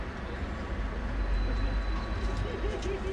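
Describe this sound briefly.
Outdoor street background: a steady low rumble with faint, indistinct voices in the distance.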